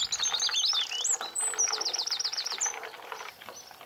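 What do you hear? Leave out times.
Beer-battered rockfish deep-frying in a pot of hot oil: a steady sizzle with fine crackling. Songbirds chirp over it several times.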